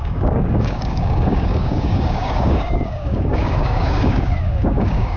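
Sur-Ron electric dirt bike ridden over a dirt track: a thin electric motor whine that glides up and down with the throttle, under heavy wind buffeting on the bike-mounted microphone, with a few sharp knocks from the tyres and suspension over the bumps.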